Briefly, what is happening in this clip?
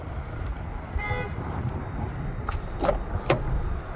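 Steady low rumble of wind and handling noise on the microphone.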